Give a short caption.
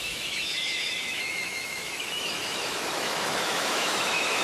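Steady rushing noise, like running water or hiss.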